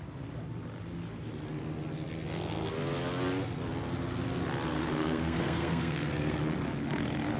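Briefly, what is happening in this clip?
Supermoto racing motorcycles' engines revving up and down as several bikes brake, accelerate and pass through the corners.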